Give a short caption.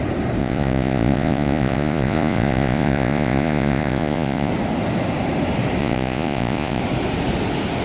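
Ocean surf breaking and washing up a sandy beach, a steady rushing noise that swells and eases, with wind buffeting the microphone.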